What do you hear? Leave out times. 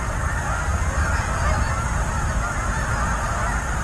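A large flock of Canada geese honking overhead, many calls overlapping into a continuous chorus, over a low steady rumble.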